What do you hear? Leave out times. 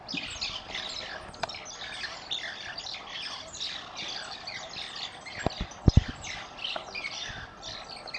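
A pack of banded mongooses mobbing a snake, keeping up a dense, continuous chorus of rapid high chirps and twitters, each call dropping quickly in pitch. A few sharp knocks cut through.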